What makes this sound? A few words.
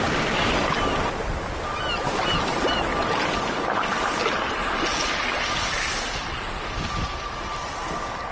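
ocean waves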